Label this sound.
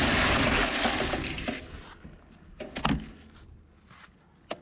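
mountain bike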